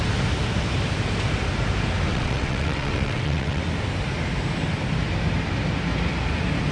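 Steady outdoor background noise: an even rushing hiss over a low rumble, with no distinct events.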